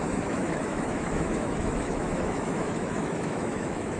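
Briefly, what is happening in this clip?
Shallow mountain stream running fast over rocks and stones.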